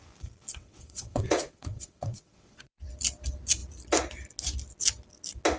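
Silicone spatula pressing and spreading crumbly sesame halwa mixture into a plastic tray: faint, irregular scraping and patting strokes, coming more often in the second half.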